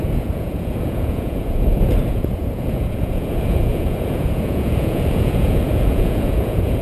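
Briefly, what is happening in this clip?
Airflow buffeting the camera microphone of a paraglider in gliding flight: a steady low rumble.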